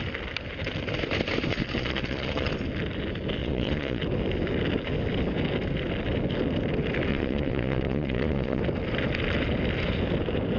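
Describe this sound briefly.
Wind buffeting the microphone and a mountain bike's tyres rolling and rattling over a dirt trail at downhill speed.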